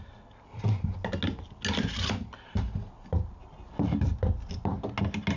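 A rifle stock being fitted back onto a lever-action rifle's receiver by hand: scraping and rubbing of the parts, with a string of clicks and knocks against the wooden tabletop.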